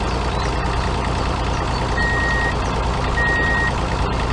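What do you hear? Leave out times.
Tractor engine running steadily, with a run of four short, evenly spaced beeps in the first stretch.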